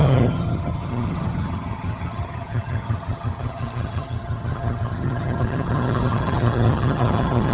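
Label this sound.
motorcycle engine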